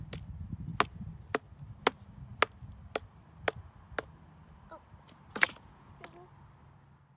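A wooden stick striking wood, with sharp knocks about twice a second and one louder knock about five and a half seconds in. A low rumble underneath fades out.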